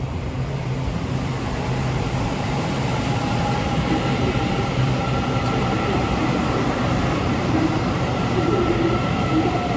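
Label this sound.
electric train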